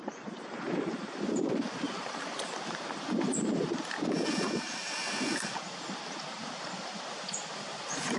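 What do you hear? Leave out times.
Wind buffeting the microphone in irregular gusts.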